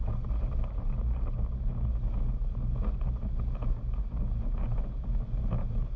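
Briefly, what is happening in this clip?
Arctic Cat Wildcat Sport 700 side-by-side engine running while driving up a creek bed, heard from a camera on the hood, with wind on the microphone.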